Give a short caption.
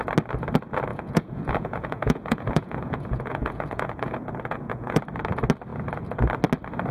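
Aerial fireworks going off.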